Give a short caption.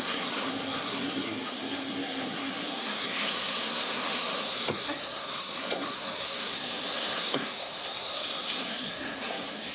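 Water running steadily, as from a tap into the sink and down the drain, with a few light knocks.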